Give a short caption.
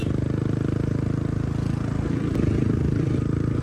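Motorcycle engine running steadily under way.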